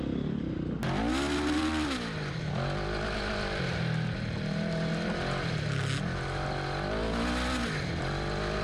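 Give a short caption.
Kawasaki Ninja 650 parallel-twin engine in an off-road go-kart, revving up and down continually as the kart is driven over rough ground.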